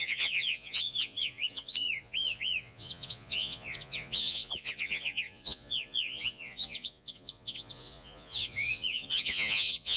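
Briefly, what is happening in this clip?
Orange-headed thrush singing loudly and without let-up: a fast, varied warble of high whistles and chirps.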